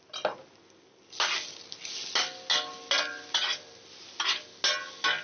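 Chopped onions and garlic sizzling in a frying pan while being stirred, the utensil scraping and clicking against the pan. The sizzle and stirring start about a second in.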